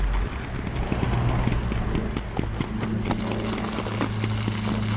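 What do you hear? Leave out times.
Crackling, crunching noise of freezing rain ticking on an icy snow crust, with footsteps crunching through it.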